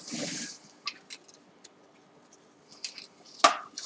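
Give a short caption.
Hands handling small objects on a tabletop, a pair of scissors and a tea bag among them.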